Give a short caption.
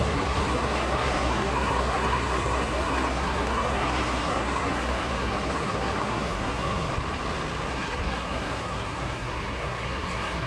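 The twin Maybach V12 engines of a Class 52 'Western' diesel-hydraulic locomotive running steadily at close range.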